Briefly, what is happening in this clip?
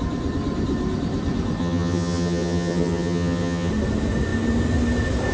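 Nankai 7100 series electric train pulling away.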